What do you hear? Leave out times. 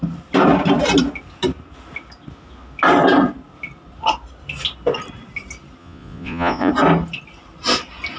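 A steel ladle scraping and clinking against metal pots as prawn masala is spooned from a kadai onto rice in a pressure cooker, in irregular separate strokes.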